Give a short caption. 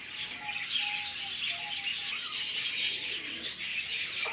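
A flock of caged budgerigars chirping and chattering without pause, many small birds calling over one another. A few short, lower bird calls stand out now and then.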